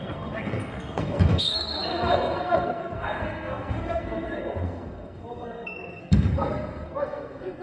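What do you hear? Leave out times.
Basketball game sounds in a gymnasium: a ball bouncing on the hardwood court, with players and spectators calling out and talking indistinctly.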